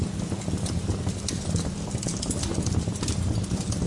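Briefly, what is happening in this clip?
Wood fire crackling: faint, irregular sharp pops and snaps over a low steady rumble.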